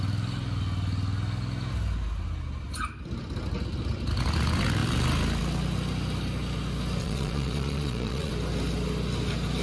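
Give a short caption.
Bandit ZT1844 stump grinder's engine running steadily at high throttle while the machine is worked across the stump area.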